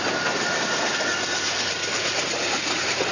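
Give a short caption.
Amtrak passenger train passing close by, its steel wheels clacking steadily over the rail joints as the cars roll past.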